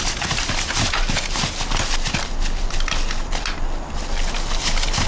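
Several people's footsteps and rustling through dry grass, with irregular small clicks and knocks from carried rifles and gear.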